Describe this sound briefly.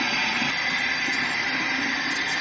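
Bathroom sink tap running in a steady hiss as water is splashed on the face.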